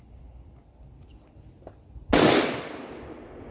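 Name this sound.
rifle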